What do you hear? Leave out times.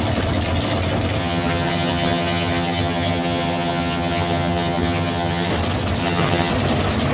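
Loud drag-racing car engines.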